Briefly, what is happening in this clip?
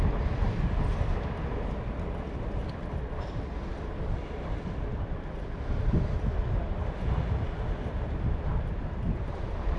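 Steady low rumbling noise of a bicycle ride.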